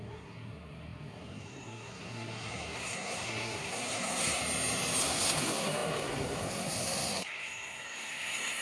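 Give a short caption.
RQ-4 Global Hawk's single turbofan jet engine whining as the drone comes in low to land, growing steadily louder with a high whine on top.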